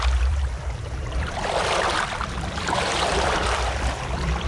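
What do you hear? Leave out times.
Ocean waves heard underwater.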